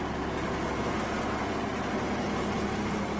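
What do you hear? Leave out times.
Cummins 8.3 L inline-six diesel running steadily at idle in the forklift, turning the hydraulic pump through its newly built driveshaft.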